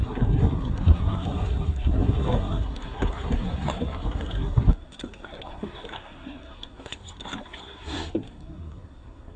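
Kayak paddle strokes dipping and splashing in choppy water, with a low wind rumble on the microphone. About five seconds in, the sound drops suddenly to quiet water lapping with a few light splashes and clicks.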